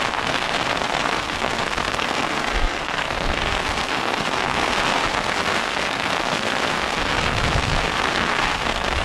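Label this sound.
rain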